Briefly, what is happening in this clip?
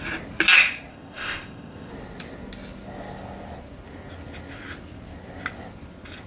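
Shop rag wiping and rubbing the oily cast-iron block of a Dodge 230 flathead six.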